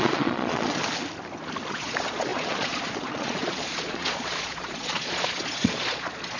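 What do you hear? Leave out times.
Water sloshing and splashing as a person wades through shallow marsh water in waders.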